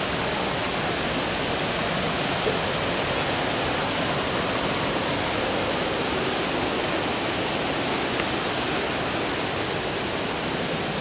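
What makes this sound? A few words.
stream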